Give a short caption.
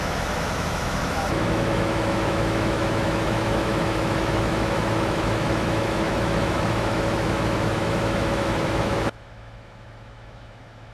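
Steady outdoor street sound with engine hum, changing abruptly with each edit.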